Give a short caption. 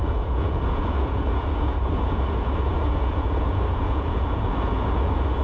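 Motorcycle riding at a steady speed: constant wind rush and engine and road noise, with a heavy low rumble of wind buffeting the microphone.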